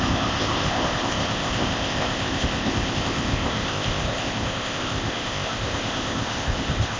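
Steady rush of a creek and small waterfall, with a horse splashing through the shallow water.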